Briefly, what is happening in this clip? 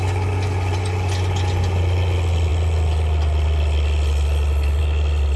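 Zetor 16145 tractors' six-cylinder turbo diesel engines running steadily under load while pulling field cultivators, a deep continuous drone.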